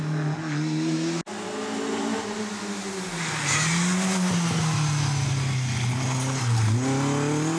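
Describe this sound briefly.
Rally car engines driven hard on a tarmac stage, four separate passes joined by sudden cuts. Each car revs up through the gears, its pitch dropping on lifts and downshifts into the bends and rising again as it accelerates away.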